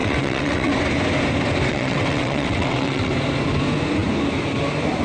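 Steady rumble and hiss of riding a Segway along a paved road, from the transporter's electric motor and tyres, with no distinct events.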